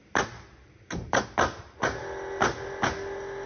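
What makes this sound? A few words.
nailing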